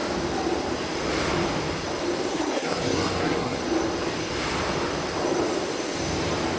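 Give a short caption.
Gimson Woolf compound steam beam engine running steadily: a continuous mechanical hiss with a low rumble that swells and fades.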